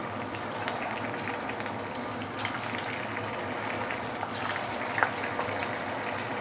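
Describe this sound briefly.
Grouper chunks coated in cornstarch deep-frying in hot oil in a wok: a steady sizzle with a few small pops. The oil is not spitting, because the cornstarch has soaked up the water on the fish.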